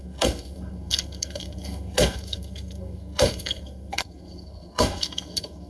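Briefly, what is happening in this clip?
A hatchet chopping and splitting firewood into kindling on a log.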